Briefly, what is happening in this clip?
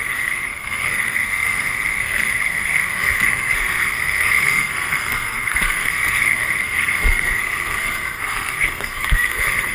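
Rushing wind and water on a GoPro in its waterproof housing, mounted on a windsurf rig planing at speed: a steady loud hiss.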